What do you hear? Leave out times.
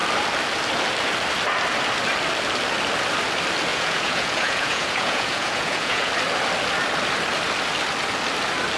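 Steady rush of running water from the pool's water feature.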